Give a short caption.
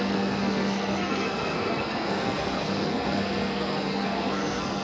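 Plastic pipe production machinery with a pipe coiler winding pipe, running steadily: an even machine noise with a steady low hum.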